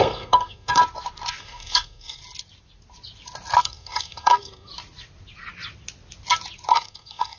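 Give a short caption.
Steel pliers clinking against metal: about a dozen sharp metallic clicks at irregular intervals, each with a brief ring.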